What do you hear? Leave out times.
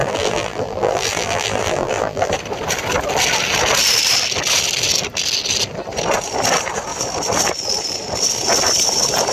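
Engines of outrigger fishing boats running as the boats head out through the surf.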